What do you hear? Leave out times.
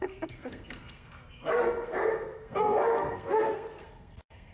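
A dog barking.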